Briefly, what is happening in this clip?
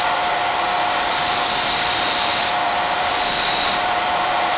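Electric spindle motor spinning a sanding disc with a steady whine.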